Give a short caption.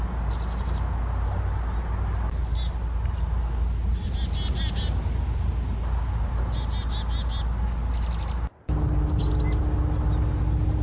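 Black-capped chickadees calling again and again: short, high, falling notes, some with a buzzy tail, over a steady low background rumble.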